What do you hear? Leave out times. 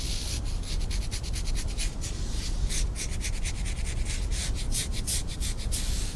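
Hands and long fingernails scratching and rubbing close to the microphone: runs of quick, crisp scratching strokes.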